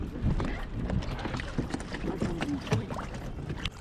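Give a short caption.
Kayak paddling on open water: irregular splashes and drips from the paddle strokes, with wind buffeting the microphone.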